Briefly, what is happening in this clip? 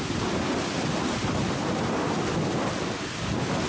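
Storm noise: strong wind gusting and buffeting the microphone in a continuous low rumble, with rain and a rough sea breaking against the shore.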